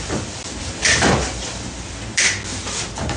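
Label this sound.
finger snapping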